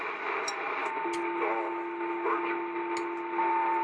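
Two-way radio channel hiss with a few sharp clicks, and a steady two-tone whistle that comes on about a second in and holds over the static.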